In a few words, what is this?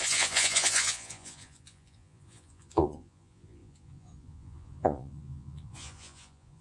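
cocktail shaker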